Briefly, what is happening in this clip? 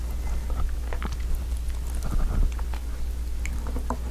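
Close-up biting and chewing of chocolate-coated Tim Tam biscuits.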